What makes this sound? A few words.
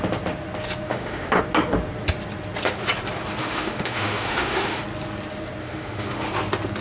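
water tap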